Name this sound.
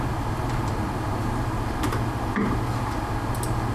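CNC router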